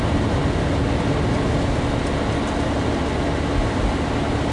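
Engine and road noise heard from inside a vehicle as it drives slowly: a steady low rumble with a faint steady hum.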